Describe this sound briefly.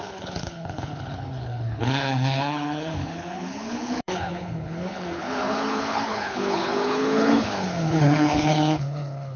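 Rally car engine revving hard on a hill climb. The pitch climbs under acceleration and falls away at each gear change or lift, several times over.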